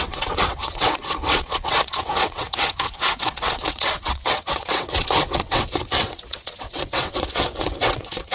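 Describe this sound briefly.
Scissors cutting through a sheet of Reflectix foil bubble insulation.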